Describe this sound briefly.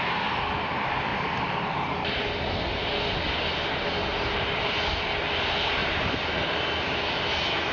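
Twin jet engines of an Airbus A320-family airliner running at low taxi power as it moves along the runway.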